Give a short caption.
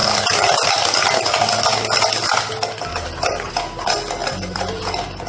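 Wire whisk beating eggs and sugar in a glass bowl: a fast, continuous clicking and scraping of the whisk against the glass.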